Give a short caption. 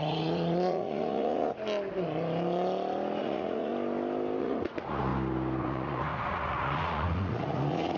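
Modified performance cars accelerating hard one after another, engines revving up in rising sweeps with dips at the gear changes.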